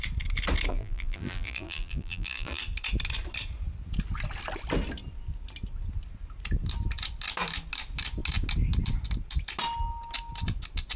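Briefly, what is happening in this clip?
A knife blade scraping and clicking against a spider conch shell in quick strokes, cleaning sand and sea grime off the shell.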